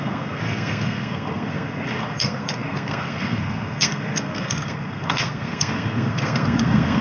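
Light plastic clicks and taps as the parts of a small plastic gun are handled and fitted together and prodded with a slim pointed tool: a sharp click at the start, then scattered small clicks, over a steady low hum.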